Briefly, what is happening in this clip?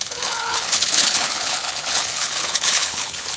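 Brown masking paper, plastic sheeting and painter's tape being pulled off an RV window and crumpled: an uneven run of crinkling and tearing that comes and goes with the handling.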